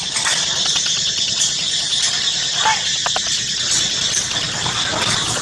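Steady high-pitched insect chorus, with a few faint clicks and one brief faint squeak about two and a half seconds in.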